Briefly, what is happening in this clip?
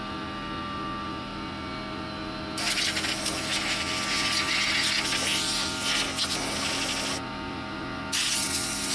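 Compressed air hissing from a blow gun fed by a Ridgid pancake air compressor, blowing dust off a PC case and its mesh dust filter.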